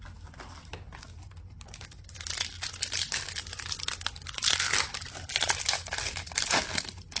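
A foil hockey-card pack wrapper being crinkled and torn open by hand, a dense crackling that starts about two seconds in and stops just before the end.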